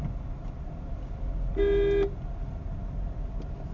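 A car horn gives one short honk, about half a second long and steady in pitch, a little under two seconds in. Beneath it runs the steady low rumble of the car driving, heard from inside the cabin.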